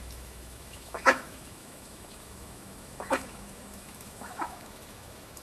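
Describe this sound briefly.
Indian Runner ducks quacking as they feed.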